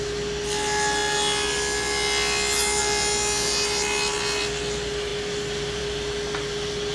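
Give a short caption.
Table saw running with a steady whine.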